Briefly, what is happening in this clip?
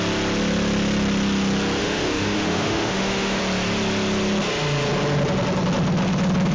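Garden tractor engine running loud at high revs under load, pulling a weight-transfer sled, its pitch wavering as it works.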